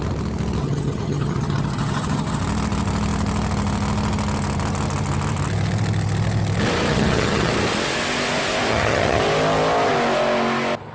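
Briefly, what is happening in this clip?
Drag race cars' engines revving hard at the starting line and accelerating down the strip, the pitch climbing as they pull, heard in several short cuts.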